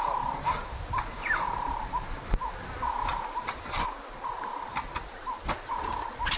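A short call on one steady pitch, repeating over and over about once a second, from a bird or frog, over a steady hiss, with a few sharp clicks.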